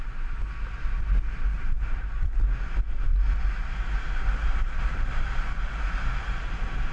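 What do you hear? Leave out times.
Wind buffeting a helmet-mounted GoPro during a fast ski run, a steady low rumble, over the continuous hiss of skis carving packed snow.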